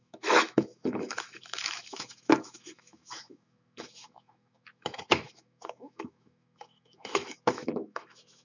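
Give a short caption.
Cardboard trading-card hobby boxes and cards being handled on a table: a box set down and its lid lifted off, with irregular rubbing, scraping and light knocks.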